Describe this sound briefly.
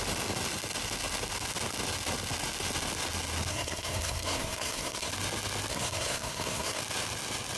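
Giant Legacy Sparkler by Standard Fireworks burning, giving a steady fizzing crackle of many tiny pops.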